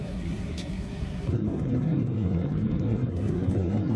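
Jet airliner's engines at takeoff power heard from inside the cabin, with a heavy rumble as it accelerates down the runway; the noise swells about one and a half seconds in.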